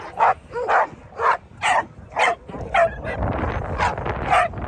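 American Pit Bull Terrier barking over and over, sharp high-pitched barks about twice a second.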